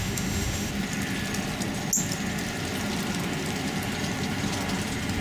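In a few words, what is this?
ambience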